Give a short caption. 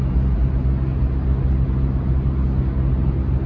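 New York City subway train (a downtown 6 train) approaching the platform through the tunnel, heard as a steady low rumble with a deep hum.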